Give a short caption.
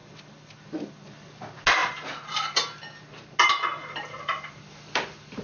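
Cutlery clinking and scraping on plates during a meal: scattered light clicks.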